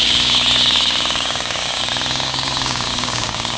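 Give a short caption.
Small petrol string trimmer engine running steadily, revving up briefly a few times, with its line cutting grass.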